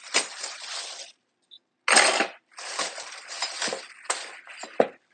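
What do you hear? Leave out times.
Dishes and utensils being handled at a kitchen counter: irregular rustling and clinking.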